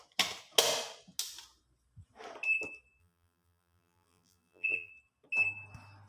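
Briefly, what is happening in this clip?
Daewoo top-load washing machine control panel beeping as its buttons are pressed.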